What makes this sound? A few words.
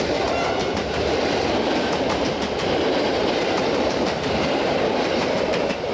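train horn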